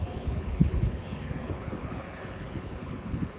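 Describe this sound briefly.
Jet aircraft noise across an airfield.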